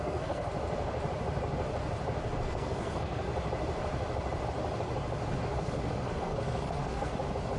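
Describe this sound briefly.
Moving train running steadily: a constant low rumble with the rush and rattle of wheels on rails.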